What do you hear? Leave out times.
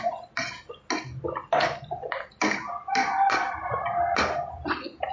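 Close-miked eating sounds: chewing, slurping spaghetti and smacking lips, with small clicks of a fork.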